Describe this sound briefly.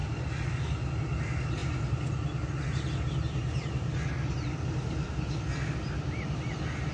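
Steady low rumble of a train at a station, with a few bird chirps above it.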